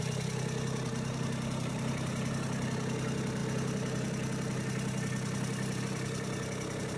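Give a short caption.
Kubota B26 tractor's diesel engine idling steadily, with no change in engine speed.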